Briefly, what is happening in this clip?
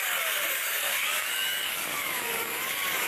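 Electric chainsaw cutting into a solid elm root, running without pause, its motor pitch dipping and rising over and over as the blade loads up in the wood and frees again. It is cutting out a marked rectangular opening in the root.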